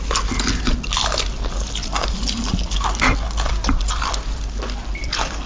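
Crunching and chewing as crispy batter-fried chicken legs (chicken pakora) are bitten into and torn apart, with irregular crackles of the fried coating and one sharper crunch a little past the middle.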